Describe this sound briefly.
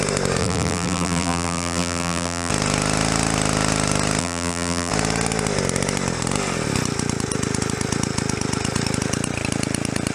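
Druzhba-4 Elektron two-stroke chainsaw cutting a hard stump, its engine held at low revs and labouring under heavy load.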